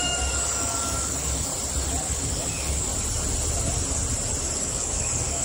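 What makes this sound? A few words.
rooster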